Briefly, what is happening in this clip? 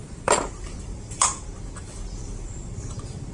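Pull-tab metal can of engine flush being opened by hand: a few separate sharp clicks and metallic snaps.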